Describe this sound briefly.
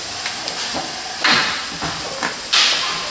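Vinyl wrap film being handled and pulled around the front edge of a car hood: a series of short scraping swishes and a few sharp clicks.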